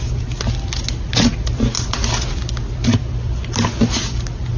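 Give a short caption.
Butter slime being kneaded, folded and stretched by hand: a steady run of sharp little clicks and crackles.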